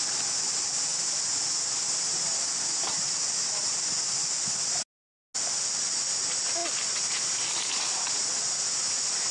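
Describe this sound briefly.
Steady high-pitched drone of an insect chorus in the forest, unbroken and even in level.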